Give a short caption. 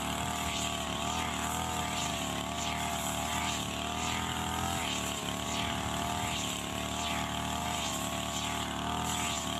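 Backpack brush cutter's engine running at a steady high speed while it cuts tall grass, its pitch wavering slightly as the load comes and goes.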